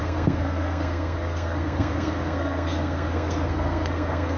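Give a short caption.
Steady low mechanical hum of a truck workshop.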